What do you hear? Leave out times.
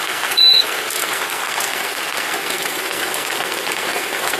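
Steady rain falling.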